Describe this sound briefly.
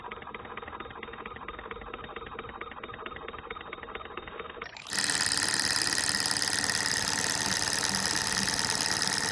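Small model Stirling engine running: a rapid, even mechanical clatter from its pistons, linkage and flywheel.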